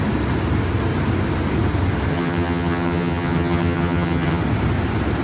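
Biomass gasifier burner and steam boiler plant running: a steady low rumble with a faint high whine over it.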